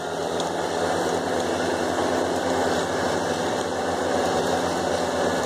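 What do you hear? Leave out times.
John Deere 548E grapple skidder's diesel engine running steadily, a low drone.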